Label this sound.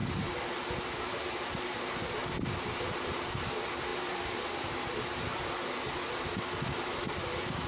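fan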